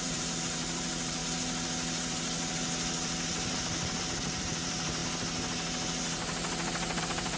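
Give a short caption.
Steady drone of an aircraft's engine heard from on board, holding one pitch throughout, with a hiss of air over it.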